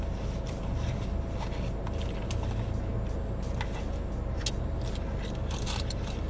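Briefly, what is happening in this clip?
Steady low hum inside a car's cabin with the engine idling, broken by a few small clicks and rustles of movement.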